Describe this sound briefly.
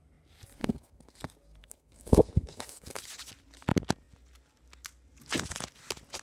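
Stiff, hard slime being stretched fast and ripping apart, in a string of irregular noisy bursts.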